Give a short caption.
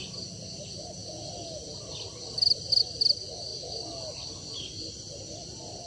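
Field insects, crickets among them, calling in a steady high chorus.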